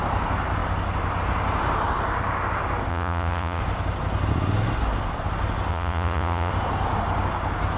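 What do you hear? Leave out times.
Motorcycle engine running at low speed in slow traffic, a steady low rumble under a constant rush of wind and road noise on the helmet microphone.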